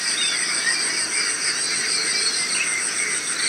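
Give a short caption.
Morning chorus of many small birds chirping over a steady, high, pulsing insect trill.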